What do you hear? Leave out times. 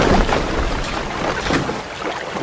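Water lapping and splashing in soft irregular swells, fading away.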